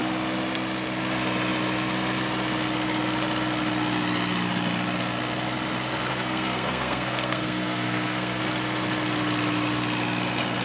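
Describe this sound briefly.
VST Shakti MT 180D compact tractor's diesel engine running steadily under load while it drives a rotary tiller through the soil.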